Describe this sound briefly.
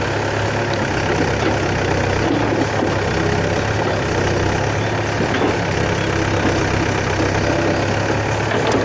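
Yanmar B7 mini excavator's diesel engine running steadily while it digs, with the bucket clattering and scraping through soil and roots in several bursts.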